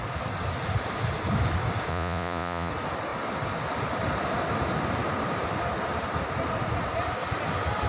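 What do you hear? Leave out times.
Sea surf breaking and washing up the beach in a steady hiss.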